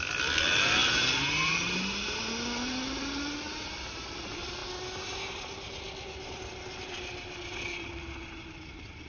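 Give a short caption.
Homebuilt electric motorbike's motor whining as it pulls away.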